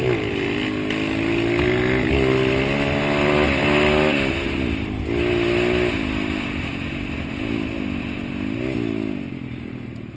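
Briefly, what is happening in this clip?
Dirt bike engine running close up under way, revving up and falling back again and again as the throttle opens and closes.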